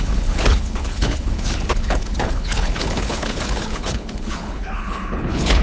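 Film battle sound: a barrage of flaming arrows whooshing and striking in rapid succession over a deep rumble, with a short cry about four and a half seconds in.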